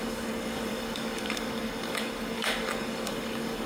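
A few keyboard key presses, sparse clicks with one sharper than the rest a little past halfway, over the steady hum of running computer fans.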